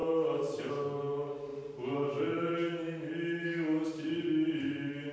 Academic Church of the Holy Trinity at Iconographic School in Bielsk Podlaski. Divane Liturgy - fragments, celebrated by o.Leoncjusz Tofiluk, singing Marek
Bielsk Podlaski, Poland